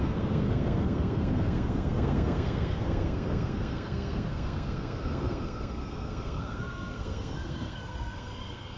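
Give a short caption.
Motorcycle running at riding speed.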